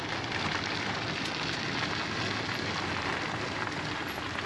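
Steady wind rush on the microphone with road noise, riding in an open-sided tour shuttle moving along a gravel road.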